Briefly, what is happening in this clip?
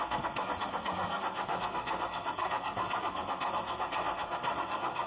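Model locomotive of a class 80 tank engine running along the track, heard from right behind it: a steady whir of its small electric motor and gearing with a fast, dense rattle of wheels over the rails.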